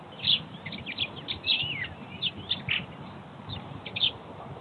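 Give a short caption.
Small songbirds chirping and trilling: many short, sharp high calls in quick succession, with a few downward-sliding notes.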